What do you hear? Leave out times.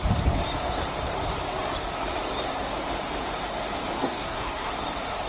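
Steady high-pitched chorus of insects.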